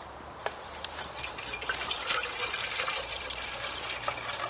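Water poured from a stainless steel bottle into a partly filled aluminium kettle, a steady trickle starting about a second in and running until near the end.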